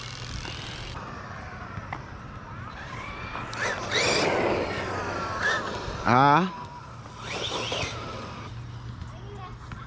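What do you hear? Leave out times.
Electric motor of a Losi Lasernut RC truck whining as it is driven, the pitch rising and falling several times as it speeds up and slows.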